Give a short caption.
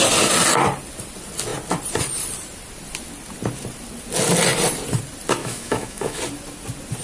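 Kitchen knife cutting a ripe manalagi mango on a wooden board.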